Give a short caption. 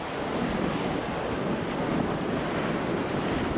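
Whitewater rapids rushing and splashing against a whitewater kayak's hull as it runs down a rocky river, heard close up and steady.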